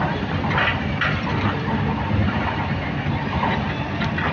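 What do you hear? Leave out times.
Kobelco hydraulic excavator's diesel engine running steadily as it works, with scattered sharp knocks and clacks.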